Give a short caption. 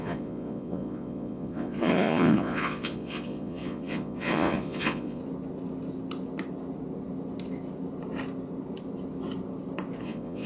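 Plastic Play-Doh Fun Factory extruder being worked by hand: scattered sharp plastic clicks and knocks.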